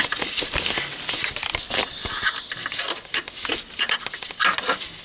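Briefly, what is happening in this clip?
Irregular metallic clicks, taps and scrapes of a wrench and extension bar working a mounting bolt of a newly fitted air-conditioning compressor, with glove and handling rustle.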